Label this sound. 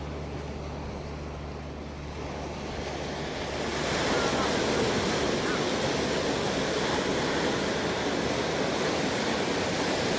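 ocean waves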